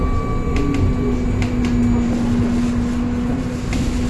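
BKM 321 trolleybus heard from inside while riding: a steady electric hum over low rumble, with a few sharp rattles and clicks from the body.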